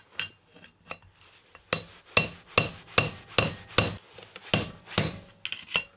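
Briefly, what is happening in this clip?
Hammer striking a screwdriver used as a drift against the old inner bearing race inside a wheel hub, knocking the race out.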